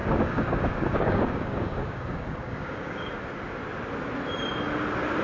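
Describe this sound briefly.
Motorcycle riding along a street: engine running under road and wind noise at the rider's microphone.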